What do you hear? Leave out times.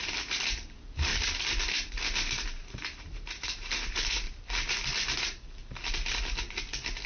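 GAN 11 M Pro 3x3 speedcube being turned at speed.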